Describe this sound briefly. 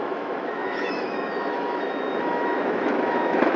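A truck's engine running, heard from inside the cab.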